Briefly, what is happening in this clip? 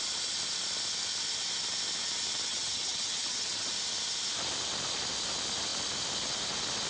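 Homemade sawmill attachment's saw cutting through a timber board to make feather-edge boards: a steady, high hiss of the blade in the wood with a mechanical rattle.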